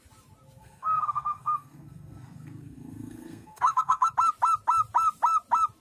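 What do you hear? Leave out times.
Zebra dove (perkutut) calling.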